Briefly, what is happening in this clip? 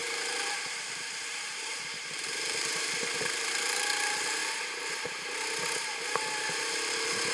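Go-kart engine heard from the driver's seat, rising in pitch several times as the kart accelerates and dropping back as the throttle lifts for the corners.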